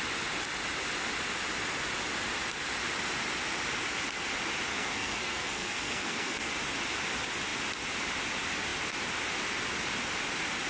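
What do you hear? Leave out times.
Shallow river water rushing steadily over rocks and small cascades, a constant even rush.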